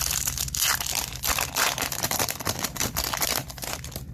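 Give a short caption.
Foil wrapper of a Topps Chrome baseball card pack being torn open and crinkled by hand.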